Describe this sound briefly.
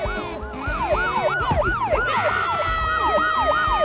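Police siren in a fast yelp.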